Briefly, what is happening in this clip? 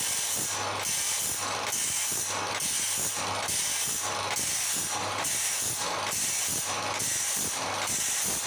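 Automatic bandsaw-blade sharpening machine grinding the teeth of a sawmill bandsaw blade: the abrasive wheel hisses against the steel in an even, repeating cycle as the feed pawl steps the blade along tooth by tooth, over the steady hum of its electric motor.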